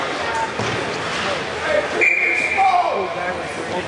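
Spectators chattering in an ice hockey rink. About two seconds in, a single steady whistle blast sounds for just under a second: a referee's whistle.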